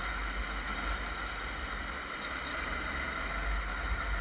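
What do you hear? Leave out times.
Go-kart engine running at speed, its pitch rising and falling with the throttle, with wind rumbling over the onboard camera's microphone.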